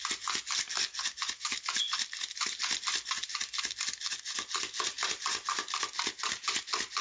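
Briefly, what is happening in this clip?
Onion powder shaken rapidly from a plastic spice shaker bottle.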